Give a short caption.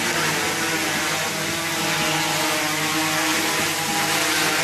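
DJI Inspire 1 quadcopter's propellers whirring in flight, a steady multi-tone buzz that grows louder as the drone comes closer.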